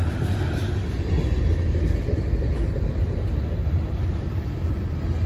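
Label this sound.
train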